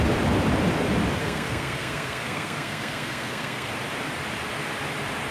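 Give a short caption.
Steady rain falling, an even rushing hiss.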